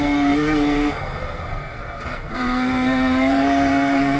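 Honda CR 125 two-stroke dirt bike engine running hard at high revs at a steady pitch, throttle closed about a second in, then opened again about halfway through and held.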